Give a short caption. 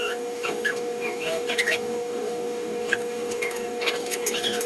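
A pet whining in many short, high-pitched, wavering cries, over a steady electrical hum.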